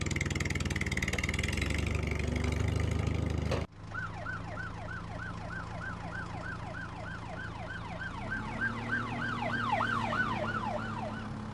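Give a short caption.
Vehicle engine sounds in three parts, changing at two abrupt cuts.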